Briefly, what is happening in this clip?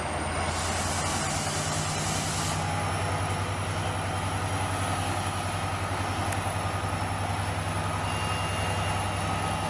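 Israel Railways train at a station.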